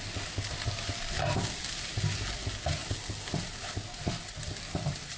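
A wooden spatula stirs and scrapes egg and dosa pieces around a nonstick pot, giving irregular light taps and knocks, the loudest about one and a half seconds in, over a faint sizzle of frying.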